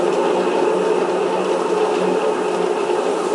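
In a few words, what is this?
turntable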